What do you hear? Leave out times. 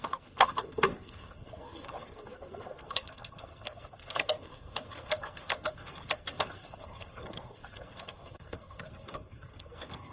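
Small metal clicks and clinks of nuts, washers and pliers on an electric motor's terminal studs, with short bursts from a cordless impact driver spinning nuts off.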